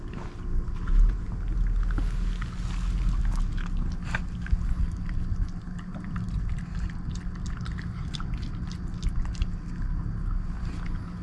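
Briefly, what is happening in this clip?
Shiba Inus crunching and chewing crispy chicken-breast jerky, with many short, irregular crunches throughout.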